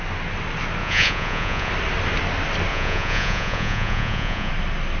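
Steady hum and hiss of a Honda HR-V idling while parked, heard inside the cabin, with a brief rustle about half a second in.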